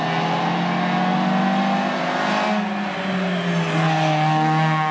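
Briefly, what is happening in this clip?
Renault Clio hillclimb race car's four-cylinder engine revving hard, its pitch climbing through the gears and dropping on lifts and downshifts for the bends. The sound jumps abruptly a few times.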